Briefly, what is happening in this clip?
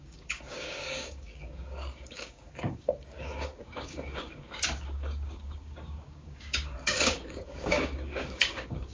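Close-up eating sounds of rice and curry eaten by hand: wet chewing, lip-smacking and mouth clicks, many short sharp ones in a row.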